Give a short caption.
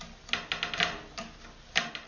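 Chef's knife slicing an onion on a glass cutting board: runs of sharp clicks and taps as the blade strikes the glass.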